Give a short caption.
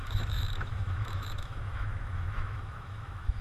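Wind buffeting the microphone and water rushing along the hull of a small sailboat under way.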